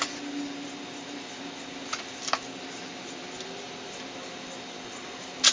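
Metal roller chain being handled and fitted over bicycle and jackshaft sprockets, with a few light metallic clicks, the clearest near the start and a second or so before the end, over a steady faint ticking about three times a second.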